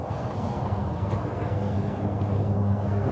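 A steady low drone like a distant engine, with rustling noise close to the microphone.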